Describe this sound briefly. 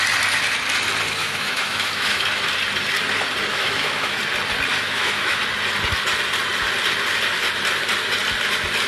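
Battery-powered Tomy toy trains running on plastic track: the small electric motors and plastic gears whir steadily, with a fine clicking rattle of wheels over the track.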